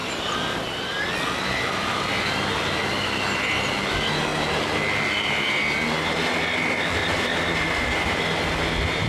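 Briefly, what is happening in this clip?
A tricopter's three brushless electric motors and propellers spin up and run at flight throttle as it lifts off, with a high whine that wavers slightly in pitch as the throttle changes.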